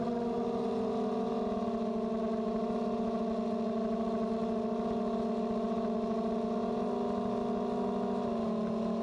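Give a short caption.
Blade 200 QX quadcopter's electric motors and propellers whining steadily, heard from a GoPro mounted on the copter itself.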